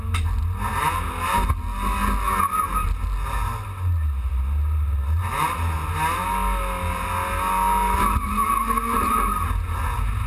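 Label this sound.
car engine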